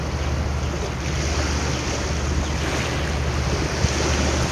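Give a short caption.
Water washing and wind on the microphone, coming in slow swells over a steady low hum.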